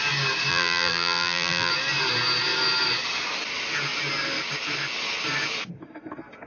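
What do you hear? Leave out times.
Angle grinder with a cutting disc running and cutting into a hardened steel file, a steady motor whine whose pitch wavers as the disc bites into the steel.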